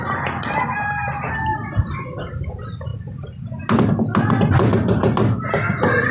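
A wooden spatula stirring thick simmering peanut sauce in an aluminium pot, with a run of sharp clicks and knocks about four seconds in. A bird calls in the background near the start and again near the end.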